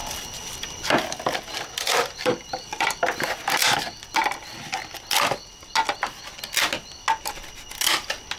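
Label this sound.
sticks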